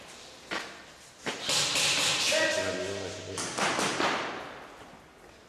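Airsoft skirmish in close quarters: a few sharp cracks, then two bursts of airsoft fire about a second each, with a shout between them.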